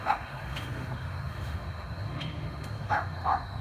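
A dog barking: one short bark just after the start, then two quick barks close together near the end.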